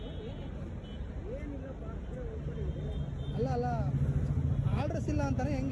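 Roadside traffic under men's talk. From about halfway in, a bus engine's low steady hum grows louder as the bus comes close.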